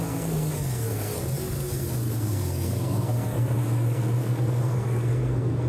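A pack of dirt-track stock cars racing around the oval, their engines running loud. The engine note drops in pitch about half a second in and then holds steady.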